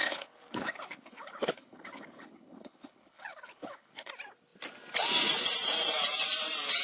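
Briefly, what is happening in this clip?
Cordless jigsaw cutting a pine board.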